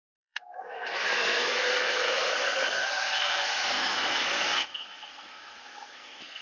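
Blow dryer clicked on, running with a steady rush of air that builds up quickly, then switched off abruptly after about four seconds; it is blowing the wet paint across the canvas for a Dutch pour.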